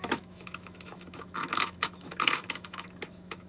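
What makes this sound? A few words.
electric motor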